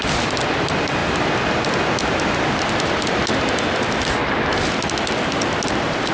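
Steady rushing noise of wind and surf on an open beach, with scattered faint clicks.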